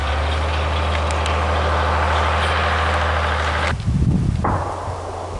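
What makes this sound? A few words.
background hum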